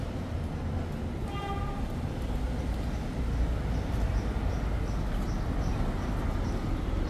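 Street traffic: a steady low rumble of vehicle engines. About one and a half seconds in there is a short horn toot, and in the second half a run of faint, quick high ticks, about three a second.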